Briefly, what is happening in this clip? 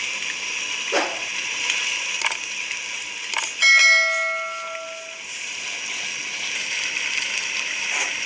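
Boneless meat frying in hot oil with onions and tomatoes in a clay handi.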